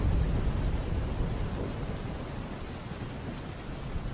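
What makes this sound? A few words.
thunderstorm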